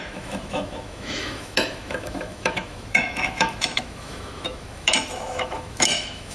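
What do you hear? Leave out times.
Rusty metal bench vise being taken apart by hand: irregular metal clanks, clinks and scraping as its parts are handled and set down on a wooden workbench, with a few louder knocks.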